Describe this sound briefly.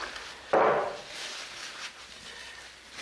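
A run of wood-finishing sounds on an oak axe handle: a foam brush rubbing on stain, Danish oil poured from a metal tin, and a rag rubbing over the handle. A few sharp clicks and knocks stand out.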